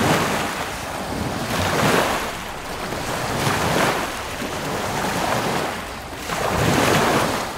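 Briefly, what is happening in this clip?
Waves washing in.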